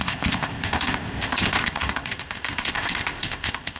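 Keyboard typing: a fast, uneven run of sharp clicks, about ten a second.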